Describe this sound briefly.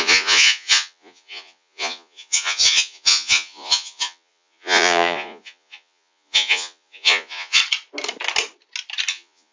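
Small magnetic balls clicking and snapping together as hands press and shape them into a block, in quick runs of sharp clicks broken by pauses.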